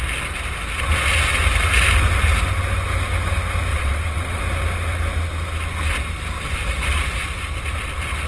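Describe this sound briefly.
Yamaha XJ600 Diversion motorcycle under way: wind buffeting the camera microphone as a low rumble and rush.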